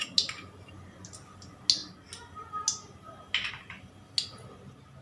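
A spoon clinks and scrapes against an aluminium kadai as ghee is scooped into it. Then come scattered sharp ticks and pops, spaced about half a second to a second apart, as the ghee melts in the hot pan.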